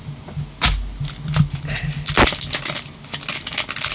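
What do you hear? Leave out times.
Plastic card sleeves and top loaders being handled.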